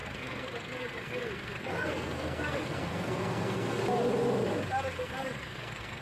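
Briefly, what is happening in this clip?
A 4x4 vehicle's engine running, with people talking and calling out nearby.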